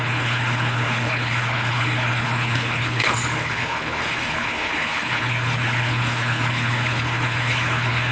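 A steady low hum over a constant hiss. A single sharp click comes about three seconds in; the hum drops out with it and returns about two seconds later.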